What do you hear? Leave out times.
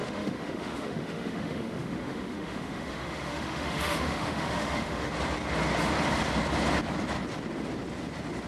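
Diesel-hauled freight train passing close by.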